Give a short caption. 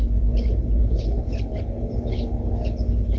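Nestling songbirds begging.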